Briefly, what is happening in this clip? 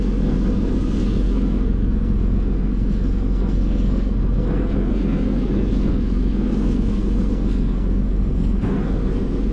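The fishing vessel's engine runs with a steady low drone, with a fainter wash of water over it.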